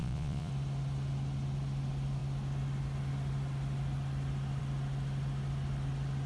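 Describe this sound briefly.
Helicopter in steady flight, heard from inside the cabin: a loud, constant low hum from engine and rotor, with a steady rushing noise above it.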